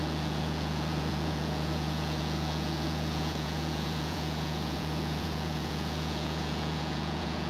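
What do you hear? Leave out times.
Steady low drone of a railway locomotive at the station, unchanging in pitch, over an even hiss of rain.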